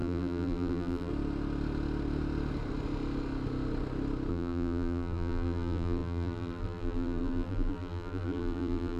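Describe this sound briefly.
Motorcycle engine running steadily while riding at low speed.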